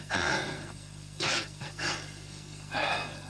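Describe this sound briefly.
A man's laboured, gasping breaths, about six of them in uneven succession.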